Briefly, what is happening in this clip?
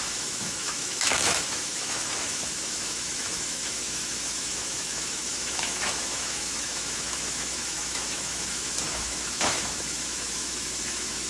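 Steady faint hiss of a pot of gungo peas in coconut milk heating on an electric stove. A few short sharp clicks come in.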